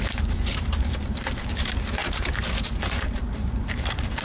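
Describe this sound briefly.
Dry cattail leaf strips crackling and rustling as they are woven by hand into a mat: a steady stream of small, irregular crackles.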